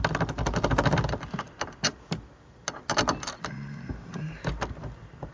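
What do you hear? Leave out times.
Hand ratchet clicking in short irregular runs, with metallic clinks, as a bolt is run into a bucket seat's steel mounting rail.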